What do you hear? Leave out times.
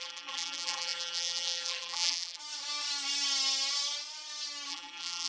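An electric power tool running continuously with a steady whine.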